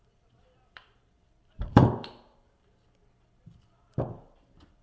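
Four sharp metal knocks, the loudest a double clack about two seconds in: steel alternator claw pole pieces being handled and snapping against a magnet-packed alternator rotor, a show of the magnets' pull.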